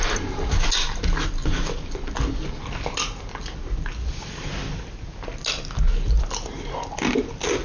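Close-up chewing and wet mouth smacks of a person eating fried catfish fillet, with scattered sharp clicks, the clearest about a second in and just before six seconds.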